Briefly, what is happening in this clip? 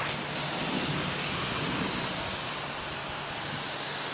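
Pressure washer jet spraying water into a Ford Mustang's engine bay, rinsing off snow foam.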